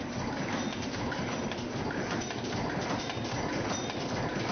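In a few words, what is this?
bolt former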